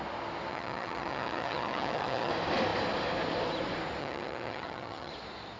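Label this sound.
vehicle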